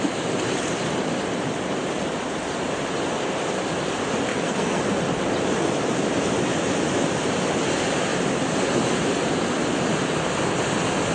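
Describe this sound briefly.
Sea surf washing steadily against a rocky shoreline, with some wind buffeting the microphone.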